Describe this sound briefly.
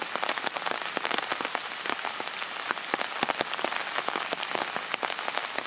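Steady rain falling: a dense, even patter of many small drops striking hard surfaces.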